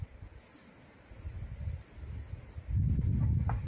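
Outdoor mountain ambience: a low, uneven gusty rumble of wind on the microphone, loudest about three seconds in, and a single short high bird chirp about two seconds in.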